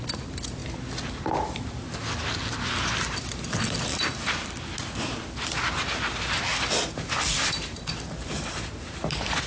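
A dog chewing and gnawing on a braided rope toy, then tugging at it, with scattered soft clicks and rustles and short jingles of the metal fittings on its collar and harness.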